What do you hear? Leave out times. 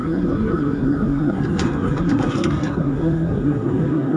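Kubota KX91-3 mini excavator's diesel engine running steadily as its grapple grabs and shifts rubberwood logs. The logs knock and clatter against each other a few times.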